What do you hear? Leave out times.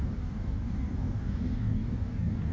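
City street ambience: a steady low rumble of passing road traffic.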